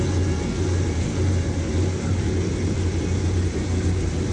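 Onboard sound of an indoor go-kart under way: a steady low hum with an even rushing noise over it.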